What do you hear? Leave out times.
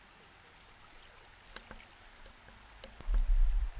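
Creek water heard through an underwater camera.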